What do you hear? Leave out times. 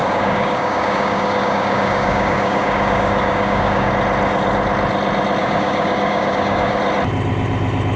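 Caterpillar D8T dozer's diesel engine running steadily.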